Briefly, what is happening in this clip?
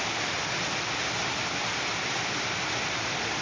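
Heavy rain pouring down, a loud steady hiss.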